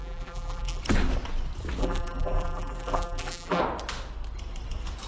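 Irregular sharp clicks and knocks during airsoft play, the loudest two about a second in and about three and a half seconds in, over a low rumble of a body-worn camera on the move.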